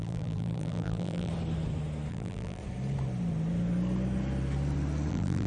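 A motor engine running steadily, its low hum drifting slightly up and down in pitch.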